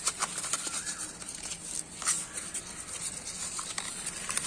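Soft scratching and crackling of dry potting soil being stirred by hand in a clay pot, a run of small irregular ticks and scrapes.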